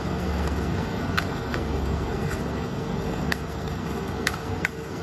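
Scattered small clicks and taps as a screwdriver and the metal heatsink parts are handled while taking the processor off a laptop motherboard, about eight sharp clicks at uneven intervals over a steady low hum.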